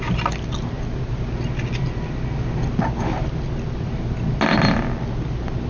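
Silver rounds in clear plastic sleeves being handled on a table: faint scattered handling sounds, with one sharper clink about three-quarters of the way through.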